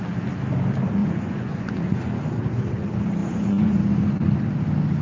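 A steady low engine rumble from a vehicle running nearby, swelling over the first few seconds and then holding, with wind buffeting the microphone.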